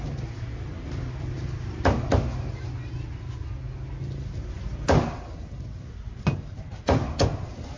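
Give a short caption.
Meat cleaver chopping roasted duck on a round wooden chopping block.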